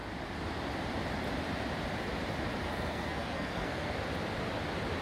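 Steady rushing of a mountain waterfall and stream, a loud even wash of water noise.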